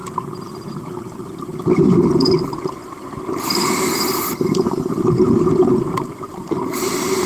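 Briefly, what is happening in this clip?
Scuba diver breathing through a regulator underwater.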